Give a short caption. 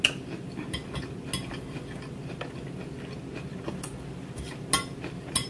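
Fork clicking and scraping against a plate while picking at salad.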